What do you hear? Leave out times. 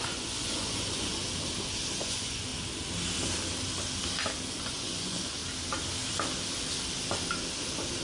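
Shrimp, squid and onions sizzling steadily as they are stir-fried in a frying pan over high heat. A wooden spoon knocks and scrapes against the pan now and then.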